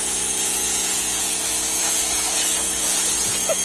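Ryobi 2000 PSI electric pressure washer running steadily, its motor and pump humming under the hiss of the water jet spraying a fabric cushion cover.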